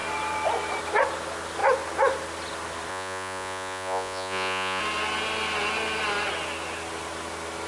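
Electric motor and propeller of a model airplane whining steadily in the distance. The whine fades out about half a second in and comes back for about two seconds after the middle before fading again. A few short sharp sounds break in between and are the loudest things heard.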